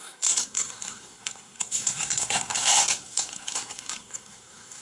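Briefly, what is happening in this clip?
Handling noise: scattered clicks, taps and rustling as hands sort wires and a mains power cord and plug around a plastic project box.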